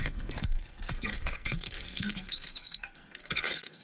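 A rake being pulled through dry, stony dump soil, with many quick clicks and scrapes and high glassy clinks as bits of glass, bottles and stones knock together; it eases off briefly near the end.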